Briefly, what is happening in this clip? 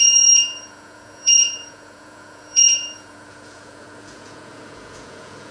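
Touch controls of a glass-ceramic electric cooktop beeping as the heat setting is changed. There are three high beeps: the first is the longest.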